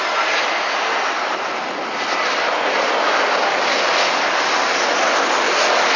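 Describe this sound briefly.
Airbus A320 jet engines with a loud rushing noise as the airliner touches down and rolls out on a wet runway.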